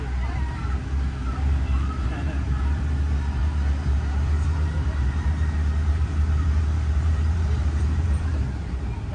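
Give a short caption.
Open-sided park shuttle driving along.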